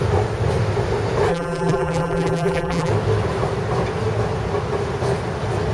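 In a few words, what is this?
streetcar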